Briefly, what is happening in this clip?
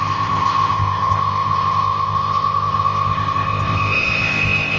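Westland Wasp helicopter's turboshaft engine starting up.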